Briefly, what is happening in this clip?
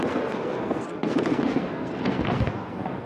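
Aerial firework shells bursting in a rapid sequence.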